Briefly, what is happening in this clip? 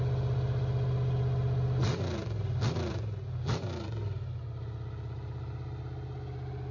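Small-block Chevy 350 V8 in a riding lawn mower, running through tall open exhaust stacks at a steady low speed.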